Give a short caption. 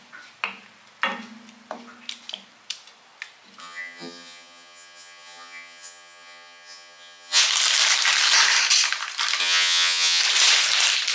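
A wooden spoon clicks and knocks against a pan during stirring.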